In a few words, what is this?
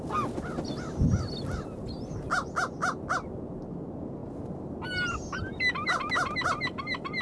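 gull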